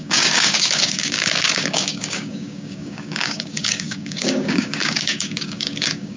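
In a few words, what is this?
booster pack wrapper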